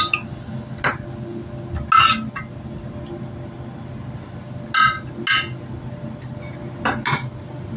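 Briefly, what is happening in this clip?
A metal spoon clinking and scraping against ceramic bowls and a yogurt jar as thick yogurt is scooped and served: scattered short, sharp clinks and knocks.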